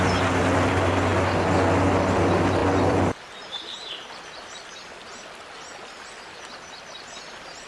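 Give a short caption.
Airboat engine and propeller running steadily.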